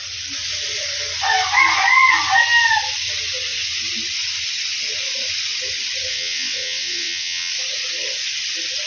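Pork pieces sizzling steadily in hot oil in a frying pan. A rooster crows once, loudly, about one and a half seconds in, for about a second and a half.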